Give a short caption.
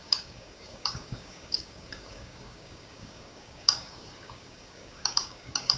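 About ten faint computer mouse clicks, scattered and irregular, over a near-silent background.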